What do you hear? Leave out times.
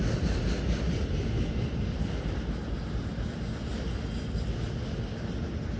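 Autorack freight cars rolling past close by.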